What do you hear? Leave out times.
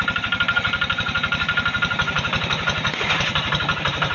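Two-wheel hand tractor's single-cylinder diesel engine running steadily under load as it pulls a moldboard plough through paddy mud.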